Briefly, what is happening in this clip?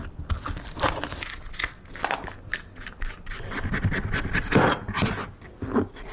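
Kitchen handling sounds: a series of sharp knocks, and a kitchen knife cutting through a kabocha squash on a plastic cutting board.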